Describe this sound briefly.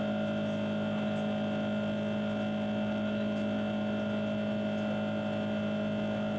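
Cabin noise of an Airbus A330-300 with Rolls-Royce Trent 700 turbofans running steadily during the climb after takeoff: a constant hum of several steady tones over the rush of air along the fuselage, unchanging throughout.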